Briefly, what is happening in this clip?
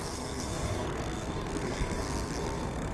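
Steady outdoor background noise: a low rumble with a light hiss and no distinct events.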